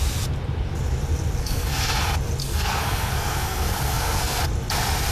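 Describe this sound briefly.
Gravity-feed airbrush spraying paint in four hissing bursts with short pauses between them, as the trigger is pressed and eased off while a stripe is laid along a lure body. A steady low hum runs underneath.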